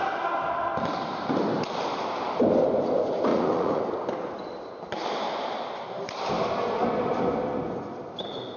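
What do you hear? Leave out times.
A Basque pelota ball being struck and smacking off the walls and floor in a rally, a string of sharp impacts echoing around a large indoor court, with voices calling over it.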